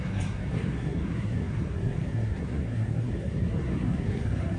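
Freight train of tank cars and covered hoppers rolling past at close range: a steady low rumble, with wind buffeting the microphone.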